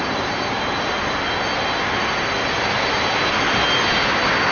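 Boeing 747-400F freighter's jet engines running at low power as it taxis: a steady rush with a faint high whine, growing slightly louder near the end.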